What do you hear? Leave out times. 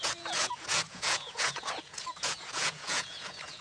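Large knife slicing a banana tree trunk into thin rounds.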